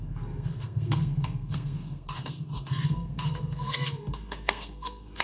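Steel grinder jar and a spoon clinking and scraping against each other and the rim of a ceramic bowl as coarsely ground almonds and walnuts are emptied out: a run of short metallic clicks and scrapes.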